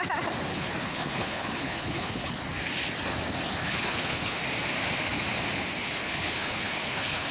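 Surf breaking and washing against driftwood logs at the shoreline: a steady, unbroken rushing, with wind buffeting the microphone.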